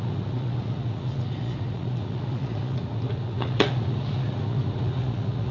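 Steady low hum in the room, with a few light clicks and one sharp click about four seconds in as a short sword is handled against its scabbard.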